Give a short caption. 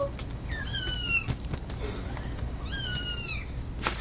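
Young kittens mewing: several high-pitched mews, each falling in pitch.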